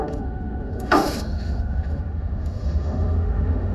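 A short hiss of a WD-40 aerosol can sprayed through its straw onto a seized sensor nut, about a second in, over a steady low rumble.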